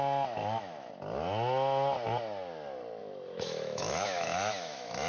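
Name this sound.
chainsaw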